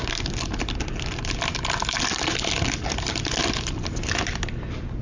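Foil wrapper of a Topps Strata football card pack crinkling as it is opened by hand, a dense crackle that dies down about four and a half seconds in.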